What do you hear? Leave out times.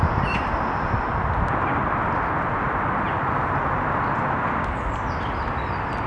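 Outdoor park ambience: a steady distant roar.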